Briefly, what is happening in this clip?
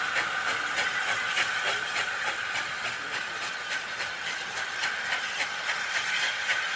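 Small steam tank locomotive pulling away, with a steady hiss of escaping steam and a run of quick, regular beats that fade as it moves off.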